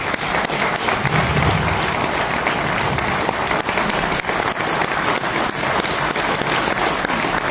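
Audience applauding: dense clapping that swells up at the start and then holds steady.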